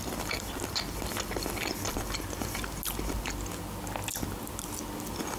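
Close-miked chewing of boiled broccoli: soft, wet mouth sounds with scattered small clicks, and a couple of sharper bites about halfway through as a piece of broccoli stem is bitten.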